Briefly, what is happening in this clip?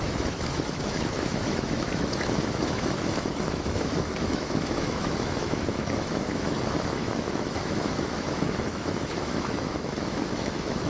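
Heavy rain pouring down steadily onto muddy ground and puddles.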